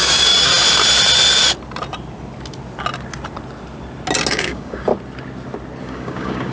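Cordless drill/driver spinning a screw out of a steel electrical junction box for about a second and a half with a steady motor whine, stopping abruptly. A short metallic rattle and a click follow midway as the box is handled.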